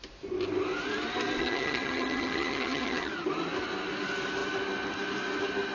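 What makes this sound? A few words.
stand mixer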